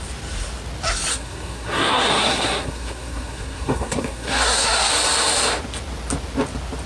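A person blowing up a balloon by mouth: two long breaths blown into it, about a second each, each after a short breath in.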